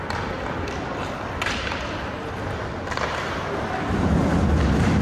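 Ice hockey rink sound: sharp clacks of sticks and puck, three of them, the loudest about one and a half seconds in. They come over the hollow rink noise and distant voices, and a low rumble rises in the second half.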